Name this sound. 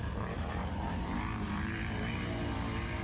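ATV engine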